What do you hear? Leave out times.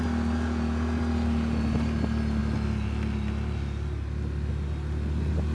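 ATV engine running steadily, heard from on board as it climbs a grassy hillside.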